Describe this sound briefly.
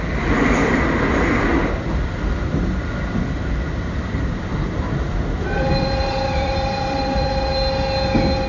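A JR Hokkaido 721 series electric train running, heard from on board: a steady low rumble of wheels on track.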